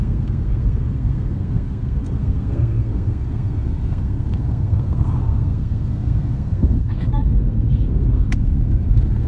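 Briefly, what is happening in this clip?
Steady low rumble of a Honda CR-V's engine and tyres heard from inside the cabin while driving on snow-covered roads.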